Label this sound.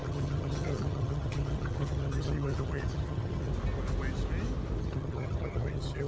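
boat engine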